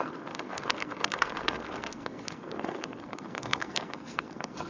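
Plastic bag of shredded cheddar crinkling as the cheese is shaken out of it, with quick irregular crackles that are thickest in the first couple of seconds.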